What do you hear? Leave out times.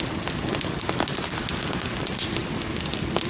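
Irregular crackling.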